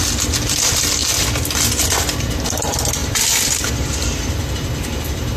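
Plastic seafood-boil pouch crinkling and rustling as it is handled, with scattered small crackles and a louder rustle about three seconds in.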